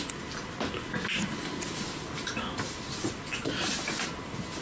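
Metal spoon clinking and scraping in a glass bowl, with slurping and mouth sounds of someone eating: short, irregular clicks and small wet noises.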